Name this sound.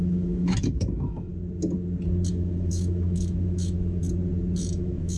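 ratchet wrench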